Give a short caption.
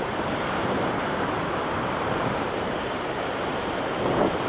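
Hurricane-force wind buffeting the microphone.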